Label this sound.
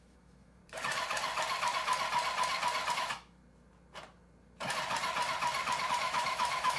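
sewing machine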